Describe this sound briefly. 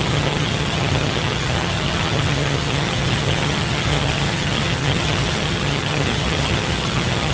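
Large waterfall plunging into a pool below: a steady, unbroken rush of falling and churning water.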